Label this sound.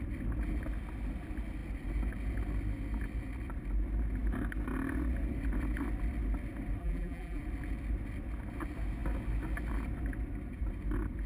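wind noise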